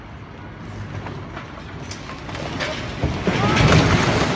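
A demolished building's masonry wall collapsing: a rumble and clatter of crumbling brick and concrete build up from about three seconds in, ending in a loud crash near the end.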